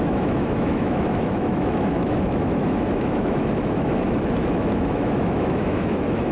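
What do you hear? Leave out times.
Steady engine and road noise inside the cabin of a moving vehicle, an even low rumble that does not change.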